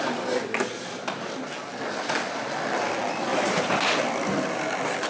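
Skateboard wheels rolling over a smooth floor, with several knocks of the board, the loudest about three and a half seconds in.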